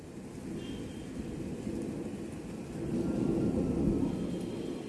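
A low rumble of thunder that builds to its loudest about three and a half seconds in and then fades.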